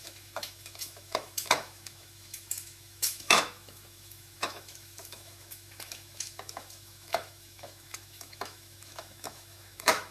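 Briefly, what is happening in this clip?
Irregular light clicks and knocks of plates and a plastic bowl being handled while bread slices are dipped in beaten egg, two of them sharper knocks, over a steady low hum.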